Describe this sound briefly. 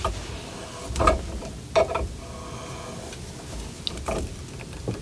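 A few scattered light clicks and knocks of metal hand tools being handled.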